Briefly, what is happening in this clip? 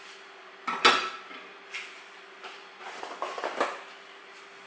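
Square frying pan and wooden spatula clattering as food is scraped off onto a plate and the pan is set back on the gas stove: a run of sharp knocks and scrapes.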